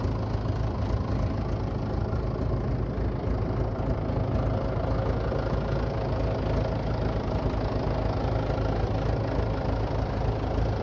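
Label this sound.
tractor engine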